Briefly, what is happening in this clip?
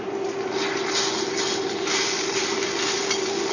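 Beaten egg with chopped scallions sizzling as it fries in hot oil in a cast-iron skillet while it is stirred and scrambled.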